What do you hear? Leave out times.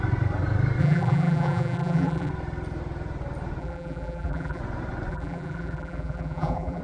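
A Honda scooter's single-cylinder engine running while the scooter is ridden.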